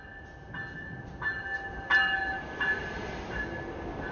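Siemens SC44 Charger diesel locomotive pulling into the station and passing close by, its bell ringing about once every 0.7 seconds, loudest about two seconds in.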